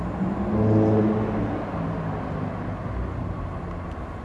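Class 170 Turbostar diesel multiple unit running past on a curve, its underfloor diesel engines droning. The engine note is strongest about a second in, then eases into a lower rumble as the train goes by.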